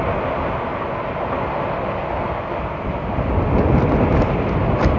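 Wind buffeting the microphone and water rushing along the hull of a Bavaria 55 Cruiser sailing yacht running fast through choppy seas: a steady low rush that builds slightly, with a few faint clicks about four seconds in.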